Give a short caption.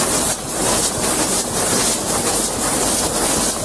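Vega Altair folder-gluer running in production: a steady mechanical clatter and hiss, with dense rapid clicking as the cardboard blanks feed along the belts.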